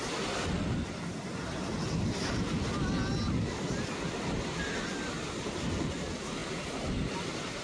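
Sea surf washing through the shallows, swelling and easing, with wind buffeting the microphone.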